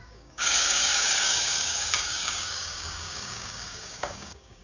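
Hot oil tempering of mustard seeds and fried grated coconut poured into a pot of simmering sambar. It sizzles loudly all at once about half a second in, then fades away over about four seconds.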